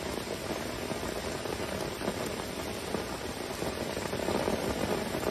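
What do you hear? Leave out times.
Steady rain falling, an even hiss of drops that holds at the same level throughout.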